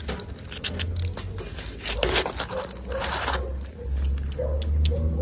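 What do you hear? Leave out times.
Aluminium foil crinkling and rustling, with scattered clicks and knocks of things being handled.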